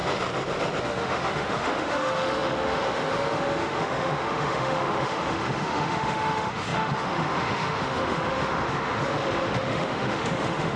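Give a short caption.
Norfolk & Western #475's freight train rolling by, its boxcar wheels clicking over the rail joints.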